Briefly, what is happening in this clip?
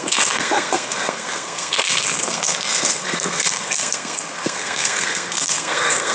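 A Radio Flyer wagon rolling over dry grass, leaves and twigs as it is pulled, with footsteps.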